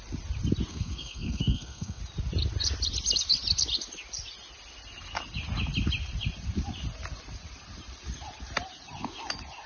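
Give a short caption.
Wind buffeting the microphone in gusts across open grassland.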